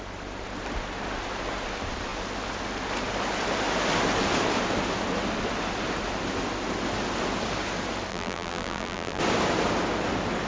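Small sea waves washing over a rocky shore: a steady surging wash that swells in the middle and jumps suddenly louder near the end.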